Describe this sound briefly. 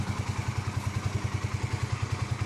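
Single-cylinder four-stroke engine of a 2009 Kawasaki KLX250S, freshly rebuilt with a 300 big bore kit, idling steadily with an even beat while it warms up after its first start.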